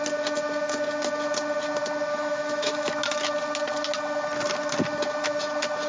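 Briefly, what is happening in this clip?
Clear plastic macaron trays clicking and crackling as macarons are set into them and the plastic lid is pressed shut.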